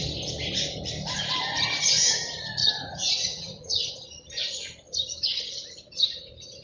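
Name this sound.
bird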